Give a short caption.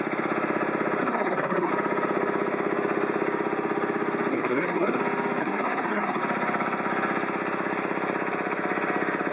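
Ingersoll Rand T30 two-stage reciprocating air compressor running, its belt-driven pump chugging in a fast, steady rhythm alongside its electric motor.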